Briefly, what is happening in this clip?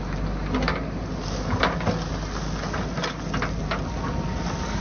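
JCB backhoe loader's diesel engine running steadily as it digs a hillside, with scattered knocks and clatter.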